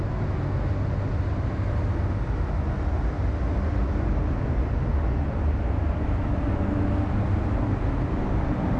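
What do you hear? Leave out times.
Paint spray booth's ventilation running: a steady low rumble of moving air.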